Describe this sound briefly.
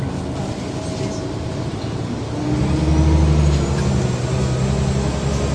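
Scania L94UB single-decker bus engine running.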